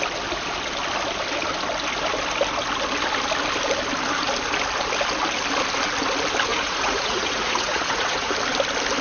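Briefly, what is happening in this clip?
Small forest stream rushing and trickling over stones.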